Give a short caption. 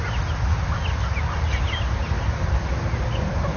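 A flock of young chickens calling as they feed.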